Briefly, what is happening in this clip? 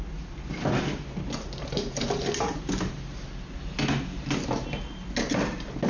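Metal hand tools (wire strippers, a screwdriver and scissors) set down and shifted on the plastic rollers of an incubator egg-turner tray.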